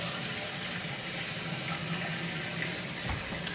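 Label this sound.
hiss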